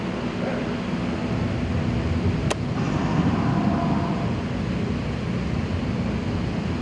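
Steady rumbling background noise, like road traffic or wind, with one sharp click a little over two and a half seconds in.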